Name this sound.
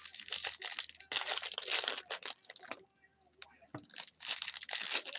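foil wrapper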